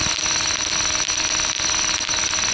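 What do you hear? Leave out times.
Intercom audio from a Bushcat light sport aircraft: a steady hiss with frequent crackling static clicks over a steady engine hum.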